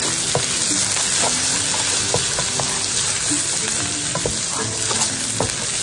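Chopped onions sizzling in a frying pan as they are stirred, with a steady hiss and scattered light taps and scrapes of the utensil against the pan, a few sharper ones near the end.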